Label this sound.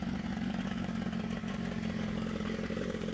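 motorcycle engine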